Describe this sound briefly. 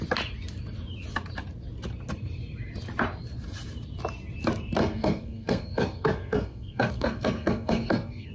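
Rubber mallet striking the wooden boards of a door frame, driving the frame together around black wrought iron balusters. Dozens of sharp knocks come in quick runs of several blows, with short pauses between the runs.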